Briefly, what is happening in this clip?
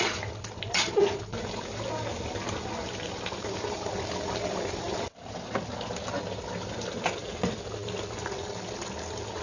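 Chicken curry bubbling at a simmer in a metal pot, a steady bubbling hiss.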